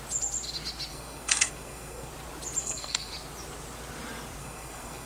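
A bird repeating a short two-part call, a high note followed by a lower one, about every two and a half seconds, over a steady low rumble of wind and ambience. A brief harsh, scratchy sound comes about one and a half seconds in.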